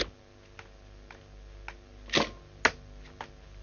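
Footsteps on a tiled floor, a sharp click about every half second, as a person walks into a small room. A steady low electrical hum runs underneath.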